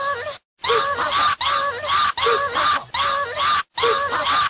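A short shrill cry stutter-looped by editing: the same fragment repeats over and over, about two and a half times a second, with a few abrupt cuts to silence.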